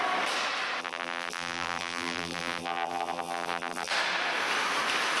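Ice hockey play: a steady scraping hiss of skates on the ice, broken by a few sharp knocks of sticks and puck, about half a second, a second and a half and four seconds in.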